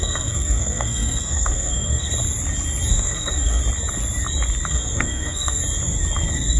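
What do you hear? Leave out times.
Pot of crayfish soup boiling hard, bubbling and popping irregularly, with a wooden spoon stirring through it, over a steady low rumble.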